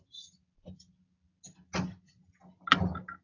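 Marker writing on a whiteboard: a few short scratching strokes, the strongest about two and three seconds in, over a faint steady low hum.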